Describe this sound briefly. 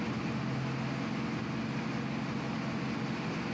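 Turbocharged drift car engine running at a steady, constant speed on a chassis dynamometer, held under load while it is being tuned.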